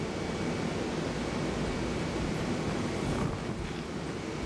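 Inflatable bounce house's electric blower fan running, a steady rush of air.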